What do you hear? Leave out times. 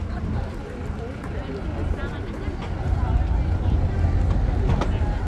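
Busy city street ambience.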